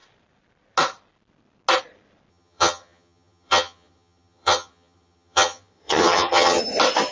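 Pendulum metronome ticking steadily, a little more than once a second, seven times, followed near the end by a louder clatter with a thin high ring lasting about a second.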